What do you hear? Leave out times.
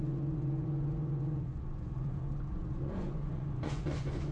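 Ford Mustang GT's 5.0 Coyote V8, straight-piped through long-tube headers and an X-pipe with no mufflers, heard from inside the cabin while driving: a steady drone at constant revs.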